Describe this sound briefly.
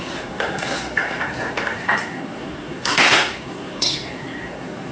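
Metal tools clinking and knocking against a glass measuring cup and the workbench as the stirrer is lifted out of the hot liquid plastisol and an aluminium hand injector is set into the cup.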